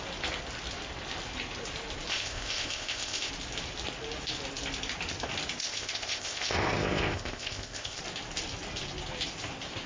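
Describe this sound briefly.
Steady rainfall.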